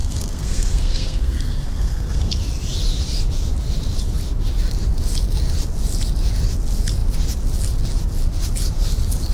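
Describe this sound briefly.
Close-miked hands rubbing and sliding against each other, skin on skin, with many small sharp clicks and scratches from long fingernails, over a steady low hum.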